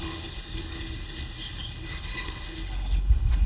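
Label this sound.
ambience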